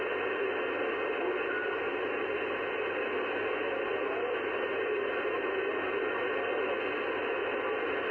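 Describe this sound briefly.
Steady band-noise hiss from an sBitx transceiver receiving upper sideband on the 11-metre band at 27.555 MHz, with no station coming through.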